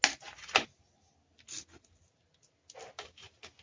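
Two short sharp clicks about half a second apart near the start, then near silence with a few faint light taps: a plastic bucket lid being handled with a metal screwdriver at its screw hole.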